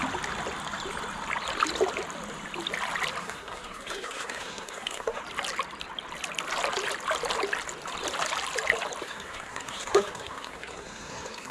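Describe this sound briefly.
River current flowing and gurgling close by, with swells of louder rushing now and then and a few small ticks.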